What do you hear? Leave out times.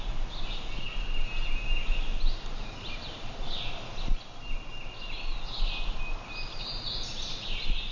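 Wild turkey calling over a steady chorus of chirping songbirds, with a few short distant turkey calls.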